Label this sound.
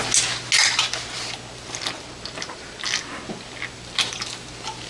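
drink can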